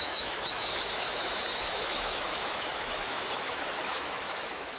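Steady, even sound of river water flowing, fading slightly near the end.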